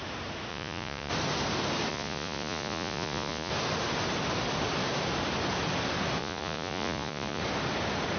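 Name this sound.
stream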